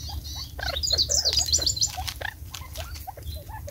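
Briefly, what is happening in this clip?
Natal spurfowl pecking seed from a plastic bottle feeder on a wooden stump: an irregular patter of small clicks and taps from beaks and feet.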